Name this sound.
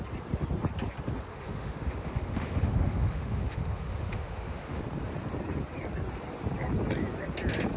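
wind noise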